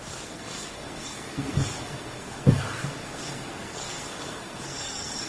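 A man breathing hard and giving short grunts of effort while pumping a heavily bent jigging rod against a big fish. The loudest grunt comes about two and a half seconds in.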